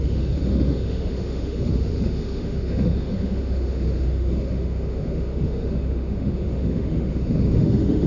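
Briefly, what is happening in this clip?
Loud, gusting rumble of wind on the microphone aboard a fishing boat at sea, with the boat's engine running low underneath. A faint high whine wavers up and down through it.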